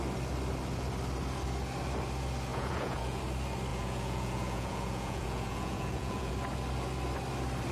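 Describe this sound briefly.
Kubota tractor's diesel engine running steadily at high revs, near its full 2500 rpm, as the tractor drives along at speed.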